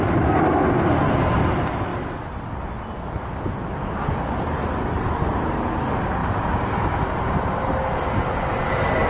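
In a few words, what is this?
jet airliner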